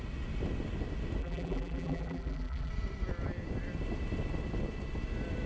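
Wind buffeting the microphone while riding a 2009 Zero MX electric motorcycle at speed, with a steady high whine from its electric drive underneath.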